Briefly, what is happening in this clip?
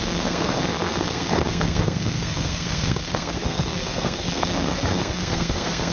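Quadcopter's electric motors and propellers running at a steady hover, a continuous low hum heard close up from a camera mounted on the aircraft, with wind rushing across the microphone.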